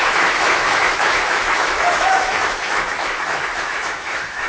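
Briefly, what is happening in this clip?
Audience applauding, many hands clapping.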